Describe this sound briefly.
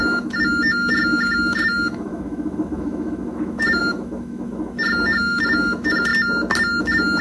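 Ultratec Compact TTY sending typed characters as Baudot teletype tones.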